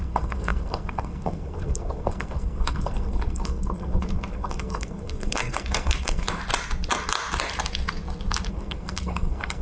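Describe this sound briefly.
Rabbit biting and chewing a hard, heart-shaped biscuit held to its mouth, picked up close: quick, crisp crunching that comes in several bouts, with softer chewing between them.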